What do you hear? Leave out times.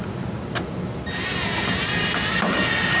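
Cordless drill/driver running in four short bursts with a steady whine.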